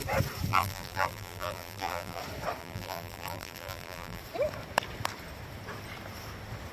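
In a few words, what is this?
dog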